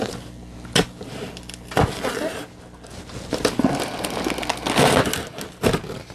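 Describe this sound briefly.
Cardboard shipping box being handled and its packing tape torn open, with scattered rustles, taps and scrapes of the cardboard.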